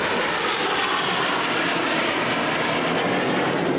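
A formation of BAE Hawk T1 jet trainers flying past overhead, their jet engines making a steady, even rushing noise.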